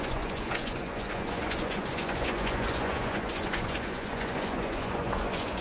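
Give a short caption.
Steady rain, a dense patter of individual drops on a surface.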